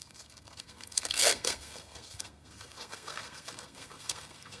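Velcro on a skydiving harness mud flap rasping briefly about a second in as the tab is worked into place, with light rustles and clicks of hands handling the harness webbing and hook knife sheath.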